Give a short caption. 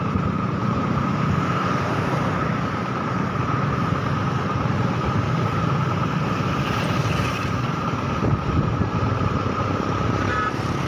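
Motor vehicle engines running steadily on the move, with road and wind noise and a constant high whine over them.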